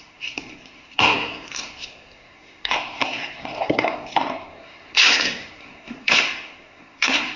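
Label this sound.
slime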